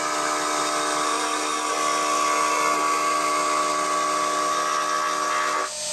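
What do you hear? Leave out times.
Vertical milling machine face-milling the edge of a cast aluminium plate.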